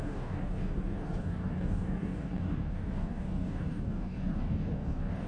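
Steady road noise inside a moving car's cabin: an even low rumble of tyres and engine.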